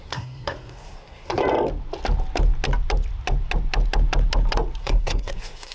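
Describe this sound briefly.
A knife scraping and chopping a raw root tuber against bamboo poles, in runs of quick, rapid strokes broken by short pauses, with a low rumble underneath.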